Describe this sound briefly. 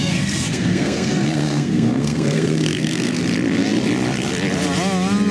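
Motocross bikes' engines revving hard and dropping back, over and over, their pitch rising and falling with the throttle and gear changes as they ride round a dirt track.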